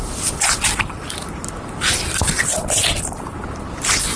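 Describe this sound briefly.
Hands stretching and pulling apart sticky slime (clear slime tinted with nail powder), making short crackling pops and sticky peeling sounds.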